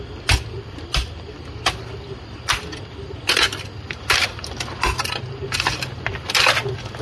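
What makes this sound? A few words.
hand tool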